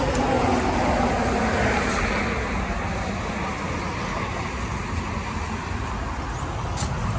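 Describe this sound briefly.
Steady road traffic noise with a low rumble throughout.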